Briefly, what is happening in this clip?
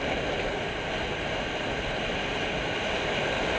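Small hard wheels rolling fast on rough tarmac on a downhill run: a steady rolling rush that grows slightly louder as speed builds.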